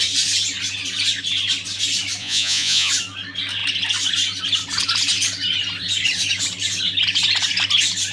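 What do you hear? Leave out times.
Mauve clearwing budgerigars chattering and warbling without pause, with squawks and chirps mixed in. A steady low hum runs underneath.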